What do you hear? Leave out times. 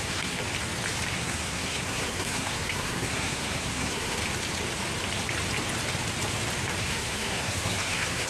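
Rain falling on a shallow pool of still water.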